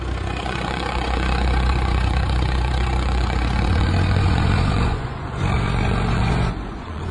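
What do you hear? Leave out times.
Modified Swaraj tractor's diesel engine running hard under load as it pulls an overloaded trolley of earth.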